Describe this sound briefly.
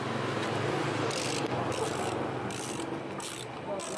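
A screwdriver scraping and turning a screw in a motorcycle's plastic body panel.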